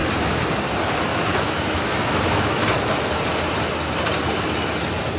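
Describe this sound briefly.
Vishal Brisk combine harvester running at working speed in a rice paddy, its engine and threshing machinery making a loud, steady mechanical din.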